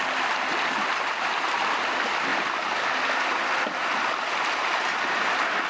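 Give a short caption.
Dense, steady splashing of crowded milkfish thrashing in a seine net in shallow pond water.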